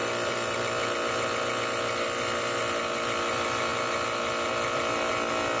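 A small 12-volt portable tire air compressor running steadily and loudly, its motor and piston pump working properly and blowing out a fairly strong stream of air.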